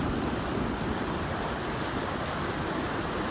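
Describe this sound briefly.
Ocean surf breaking and foaming water washing through narrow channels in rocky tide-pool ledges: a steady rushing wash.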